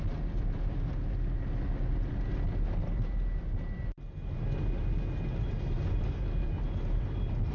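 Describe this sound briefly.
Tour vehicle driving fast on a gravel road: a loud, steady rush of wind buffeting the microphone over the engine drone and tyre rumble.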